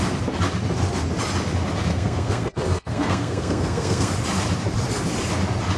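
Container freight train of Koki flatcars passing close by at speed: a steady loud rush and rumble of wheels on rail. The sound cuts out twice, briefly, about three seconds in.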